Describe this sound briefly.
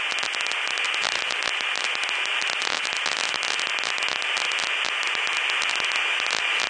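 Open cockpit intercom line with no one talking: steady static hiss broken by many irregular crackling clicks, with a faint steady high whistle underneath.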